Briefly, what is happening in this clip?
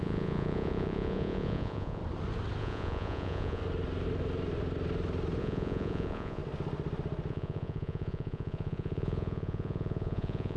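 A motor vehicle's engine running steadily.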